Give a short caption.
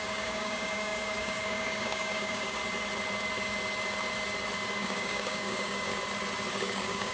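KitchenAid Artisan stand mixer running at high speed.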